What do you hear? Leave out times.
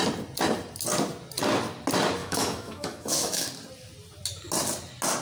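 Metal spoon scraping and knocking against a metal kadhai while stirring grated coconut.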